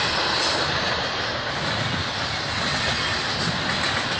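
Freight cars of a BNSF intermodal train rolling past at close range, flatcars carrying truck trailers: a steady rumble and rattle of steel wheels on rail, with a few faint clicks.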